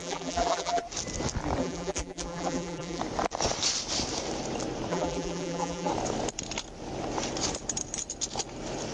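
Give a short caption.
Rustling and handling noise on a body microphone with metallic clinks, typical of handcuffs being put on a person lying on the ground.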